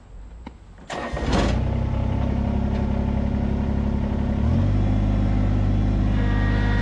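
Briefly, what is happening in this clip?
Kubota BX23S compact tractor's three-cylinder diesel engine starting.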